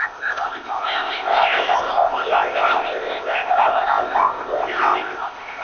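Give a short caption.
Indistinct voices of players and spectators at an outdoor football match, talking and calling out.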